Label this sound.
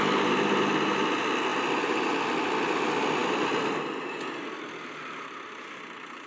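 tractor engine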